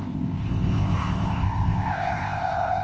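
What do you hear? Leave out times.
Pickup truck doing donuts.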